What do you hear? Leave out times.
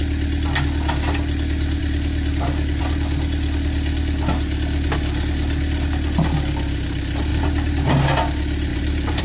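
Massey Ferguson backhoe loader's diesel engine running steadily while the backhoe bucket works a pile of rocks. Scattered sharp knocks and scrapes stand out.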